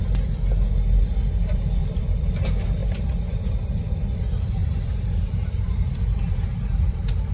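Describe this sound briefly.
Steady low rumble in the cabin of an Airbus airliner taxiing toward takeoff, the engines at low power and the wheels rolling on the taxiway, with a few faint clicks.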